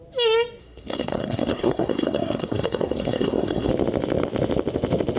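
Many paintball markers firing rapidly at the break of a speedball point, a dense rattle of shots that starts about a second in and keeps going. Just before it comes a brief horn-like blast.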